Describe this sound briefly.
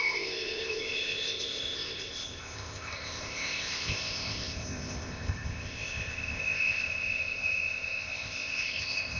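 Freight cars of a Norfolk Southern manifest train rolling past: a steady low rumble, with thin wheel squeals at several pitches coming and going.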